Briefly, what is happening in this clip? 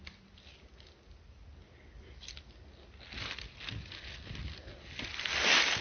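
Dry fallen beech leaves rustling and crunching as a hand works through the leaf litter to pick a porcino.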